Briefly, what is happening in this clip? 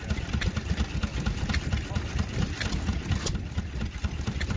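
Three vintage single-cylinder stationary engines running in turn, each with a steady, rapid beat: a small black engine on a wheeled trolley.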